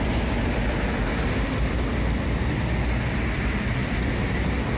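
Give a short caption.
Steady low rumbling outdoor background noise with no distinct event standing out.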